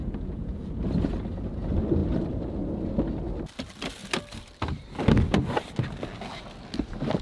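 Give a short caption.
Pickup truck driving, heard from inside the cab.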